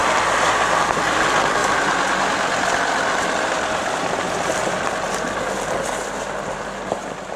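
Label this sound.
SUV engine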